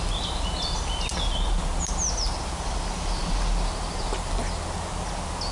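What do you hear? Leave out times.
Bottle opener of a Victorinox Camper Swiss Army knife prying the crown cap off a glass beer bottle: a few sharp metallic clicks, about four in all. Small birds chirp in the background over a steady low hum.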